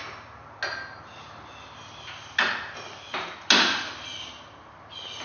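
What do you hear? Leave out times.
Irregular metal clanks and clinks, some ringing briefly, as a golf cart's steel rear leaf spring and a new bolt are worked into the spring's front pivot mount.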